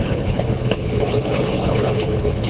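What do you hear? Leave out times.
Rally car engine heard from inside the cabin, accelerating hard and changing up through the gears again and again; the engine note climbs and drops back with each shift.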